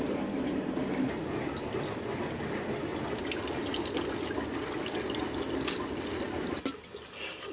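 Bathroom sink tap running water into the basin, with a few small splashes and knocks; the flow cuts off about six and a half seconds in.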